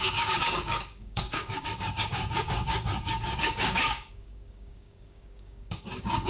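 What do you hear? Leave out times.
Hand file rasping on a steel rebar bar clamped in a bench vise, in fast back-and-forth strokes with a few short breaks.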